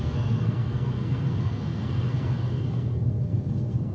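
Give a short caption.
A low, steady rumble.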